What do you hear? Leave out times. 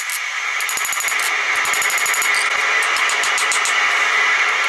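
Hand hammer striking a red-hot steel knife blank on an anvil, the blows coming so fast they run together into a continuous ringing clatter.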